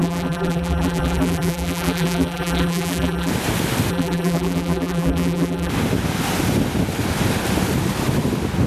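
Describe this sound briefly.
Choppy waves breaking and washing over large shoreline rocks in a steady rush of surf, with wind buffeting the microphone.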